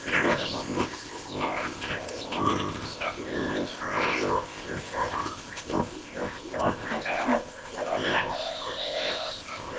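Pigs grunting and squealing in a piggery, a steady run of short, irregular calls.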